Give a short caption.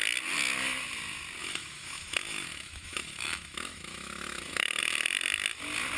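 Motocross dirt bike engine heard from a camera mounted on the bike, revving up and easing off again and again as the rider works the throttle around the track. Wind buffets the microphone throughout.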